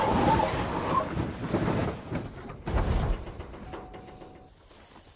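A car crashing: a sharp impact, then skidding and scraping over rough ground with a few further knocks, dying away over about five seconds.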